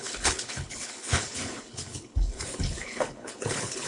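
Plastic packaging rustling and crinkling as items are handled in a cardboard box, with a few soft bumps against the box and table.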